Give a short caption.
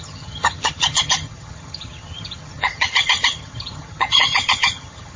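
Common moorhen calls from a trapping lure recording.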